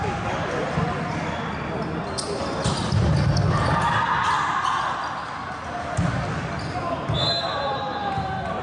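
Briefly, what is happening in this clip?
Indoor volleyball in a large, echoing hall: sharp hits of the ball.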